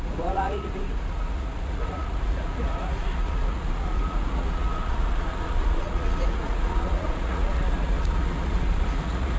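Heavy tunnelling machinery running with a steady low rumble, growing louder toward the end, with a high warning beeper sounding about twice a second from about a second in.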